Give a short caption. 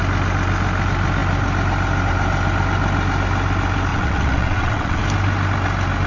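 Engine of a borewell drilling rig truck running steadily.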